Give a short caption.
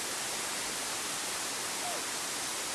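Waterfall pouring into a rock pool: a loud, steady rush of falling water.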